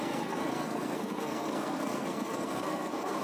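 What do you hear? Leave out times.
Small motorcycle's engine running steadily as the bike is ridden, heard from the rider's seat, with a steady hiss over it.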